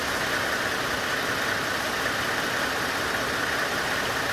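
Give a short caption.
Vintage diesel locomotive's engine running steadily as the locomotive moves slowly along the track.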